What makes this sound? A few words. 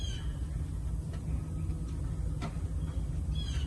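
bird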